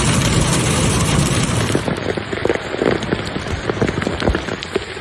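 Hail pelting a car, heard from inside the cabin as a dense, steady clatter; about two seconds in it gives way to scattered sharp hits of single hailstones.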